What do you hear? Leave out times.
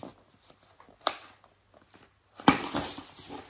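Cardboard drone box being handled and opened: scrapes, taps and rustles of the packaging.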